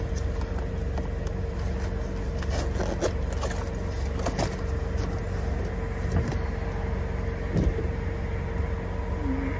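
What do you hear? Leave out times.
Steady low rumble and hum of a car idling, heard from inside the cabin, with a few short clicks and knocks scattered through it.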